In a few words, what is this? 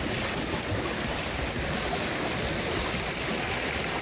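ocean waves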